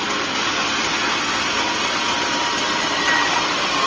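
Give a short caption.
Band sawmill running, its blade cutting through mahogany timber with a steady, dense noise.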